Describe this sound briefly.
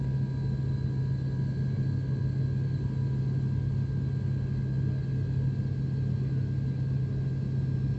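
Cabin drone of a Novoair ATR 72-500 turboprop's engine and propeller, heard from a window seat beside the propeller. It is a steady hum with a strong low tone and a few fainter, higher steady tones.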